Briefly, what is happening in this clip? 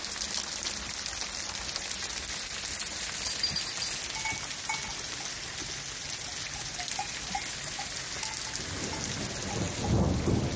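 Steady rain pouring down in a storm.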